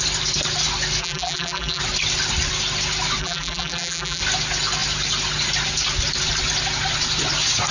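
Small splashes and drips of water as a hand and a mesh sieve move through a shallow plastic tub of koi fry, with a somewhat louder splash near the end, over a steady low hum.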